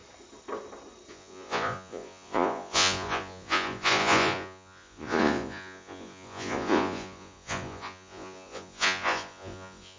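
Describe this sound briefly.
Wooden boards being handled on a stack of lumber: a dozen or so separate knocks and clunks at irregular spacing, with scraping between them.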